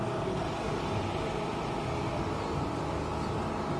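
An engine idling, giving a steady, even hum.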